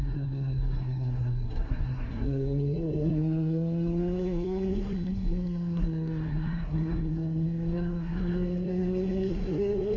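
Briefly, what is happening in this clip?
Honda Civic EG's B18C 1.8-litre DOHC VTEC four-cylinder engine under load, heard from inside the cabin.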